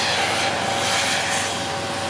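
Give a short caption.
Construction-site machinery.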